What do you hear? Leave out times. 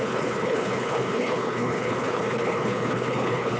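JCB 3DX backhoe loader's diesel engine running steadily at a constant pitch while the backhoe arm works.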